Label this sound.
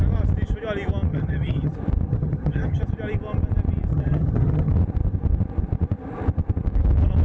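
wind noise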